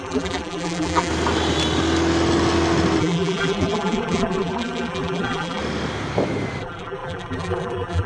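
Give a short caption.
Small motorcycle engine running while riding along a road, with road and wind noise.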